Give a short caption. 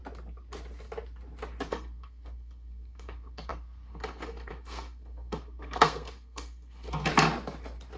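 Clear plastic toy packaging crinkling and clicking as small doll accessories are worked out of a box by hand.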